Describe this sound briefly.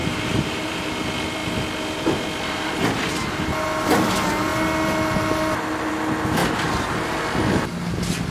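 Heavy diesel truck engines running steadily with a high whine and irregular knocks and clanks.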